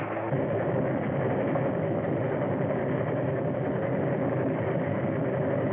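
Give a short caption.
Steady drone of a running engine.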